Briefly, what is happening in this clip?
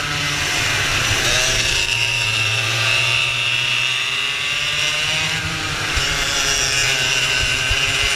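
Racing go-kart engine at speed, heard from the driver's seat, its pitch climbing as it accelerates and dropping as it slows for corners, several times over.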